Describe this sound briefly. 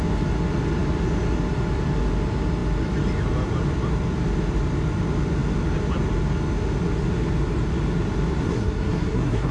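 Steady in-cabin noise of an Airbus A220 climbing out after takeoff, heard beside the engine.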